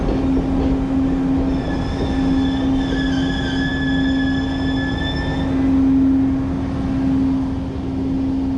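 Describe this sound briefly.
Sri Lankan passenger train running into a station, heard from on board by an open door: a steady drone over rumbling wheel and track noise.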